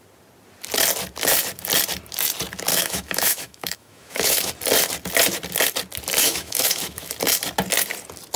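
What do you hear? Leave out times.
Hands kneading and squeezing slime: a dense run of wet clicks and crackling pops, irregular in rhythm, coming in several stretches with short breaks.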